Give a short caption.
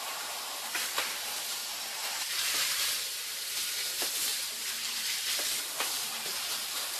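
Water spraying from a hand-held shower head onto a bathtub floor: a steady hiss of falling water with scattered louder splashes.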